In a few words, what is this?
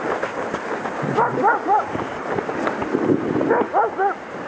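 dog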